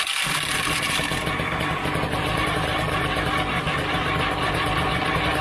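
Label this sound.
aircraft engine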